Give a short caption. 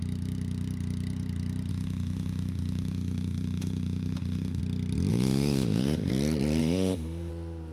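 Yamaha XSR900's inline-three engine through a Hindle EVO Megaphone exhaust. First the bike rides away.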